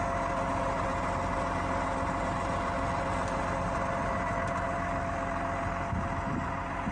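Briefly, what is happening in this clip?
Case IH 5240 MFWD tractor's six-cylinder turbo-diesel engine running steadily, with a steady whine over its hum.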